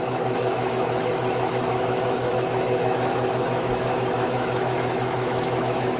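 A steady motor hum, like a kitchen appliance or fan running, with a few faint light clicks as the mussels in the pan are handled.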